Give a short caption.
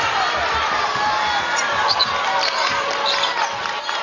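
Live basketball game in an arena: a steady crowd din, with short high sneaker squeaks on the hardwood floor and a ball being dribbled.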